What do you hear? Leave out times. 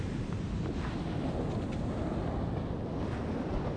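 Ocean surf breaking and washing up a sandy beach, with wind buffeting the microphone.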